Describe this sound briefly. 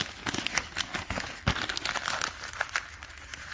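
Paper sheets and a plastic wrapper being crumpled up in a hand.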